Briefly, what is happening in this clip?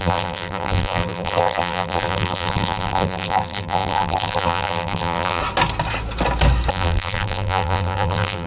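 Irregular clicks, taps and rattles of hands working on an opened LCD monitor's sheet-metal chassis and its cables, fitting connectors and routing wires.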